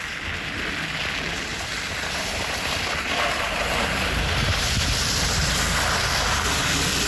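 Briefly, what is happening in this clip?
Renault Scénic car coming down an icy, snow-covered track with its engine running and its tyres crunching and slipping on the ice. The car is sliding back down the slope in gear, without braking.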